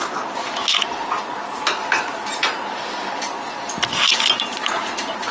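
Scattered light clicks and metallic rattles of a wire rat cage as pet rats move about on it, over a faint steady hiss. The loudest clicks come about half a second in and again a little past the middle.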